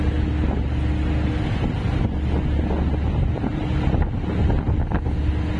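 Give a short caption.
Passenger ferry underway: the ship's engines drone low and steady beneath wind buffeting the microphone and the rush of sea water along the hull.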